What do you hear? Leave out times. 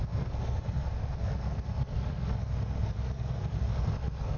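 The propeller engine of a Rider MD-3 microlight droning steadily, heard from inside the cockpit.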